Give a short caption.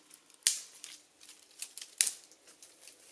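Wooden branches being handled and leaned onto a debris-hut frame.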